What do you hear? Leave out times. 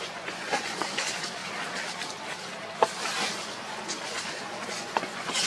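Outdoor background noise: a steady hiss with scattered small clicks and rustles.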